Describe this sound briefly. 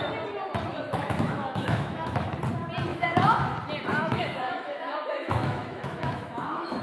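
Volleyball practice in a sports hall: repeated volleyball hits and bounces off hands and the floor, under a continuous hubbub of players' voices, all echoing in the hall.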